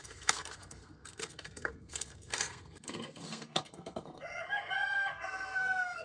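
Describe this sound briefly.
Thin dry flatbread crackling and snapping as it is broken up by hand.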